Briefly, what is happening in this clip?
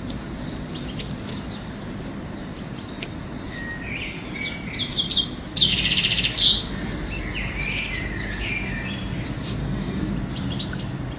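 Birds chirping and calling over a faint outdoor background hiss.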